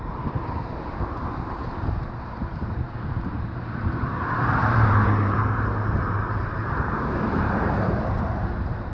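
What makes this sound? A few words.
mountain bike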